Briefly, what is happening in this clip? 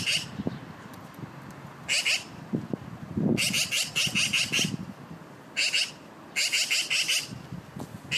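Black-billed magpie giving its harsh chattering rattle.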